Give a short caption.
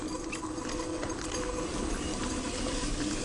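Mountain bike rolling along a grassy dirt trail, a steady run of tyre and ride noise.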